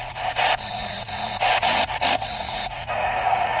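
Shortwave static and hiss from the XHDATA D-368 radio's speaker as it is tuned across the band with its telescopic antenna retracted, with a few short bursts and a thin whine of weak signals passing as the dial moves.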